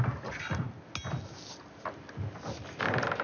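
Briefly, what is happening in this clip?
Scattered light clicks and taps of spoons and small kitchen utensils, with faint murmuring voices.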